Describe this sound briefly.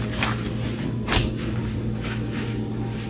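Hands kneading and stretching cloud slime made of white glue and instant snow.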